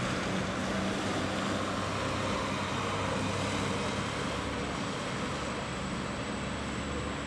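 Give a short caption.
Diesel buses running in town traffic.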